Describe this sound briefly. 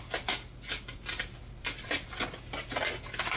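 Brown kraft paper packaging rustling and crinkling in irregular crackles as it is unwrapped from a hardcover book.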